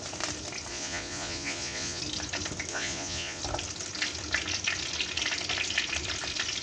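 Chopped garlic sizzling and crackling in hot oil in a black karahi, stirred with a wooden spatula. The garlic is being fried until it turns golden.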